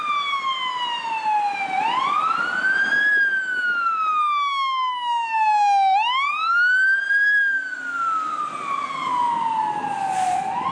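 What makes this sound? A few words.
siren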